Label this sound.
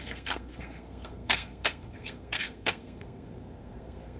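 playing cards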